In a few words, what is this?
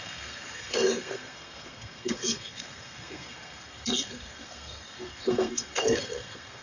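spatula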